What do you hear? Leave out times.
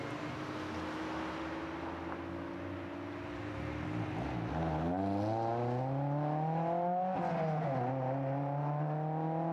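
Several cars accelerating away one after another, their engines climbing in pitch and dropping at each gear change.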